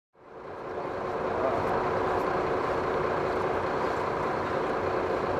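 Tour coach engine idling steadily, fading in about half a second in, with a faint steady hum running through it.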